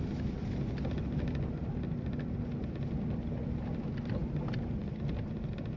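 Vehicle engine running under steady load with a low rumble while driving over a rough dirt track, heard from inside the cab, with irregular rattles and knocks from the bumps.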